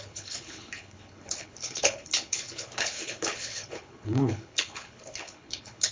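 Close-up mukbang eating sounds: wet chewing and lip smacks as chicken is eaten by hand, many small clicks in a row. A short pitched voice-like sound, like a brief 'mm', comes a little under four and a half seconds in.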